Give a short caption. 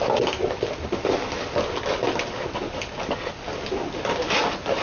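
Hands rummaging in an opened cardboard shipping box, rustling and crinkling the packaging inside in irregular bursts.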